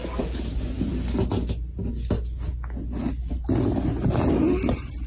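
Handling noise of fidget toys (stretchy textured noodles and fidget rings) being moved around in a fabric storage bin: soft rustling and scattered light knocks, busier and louder over the last two seconds.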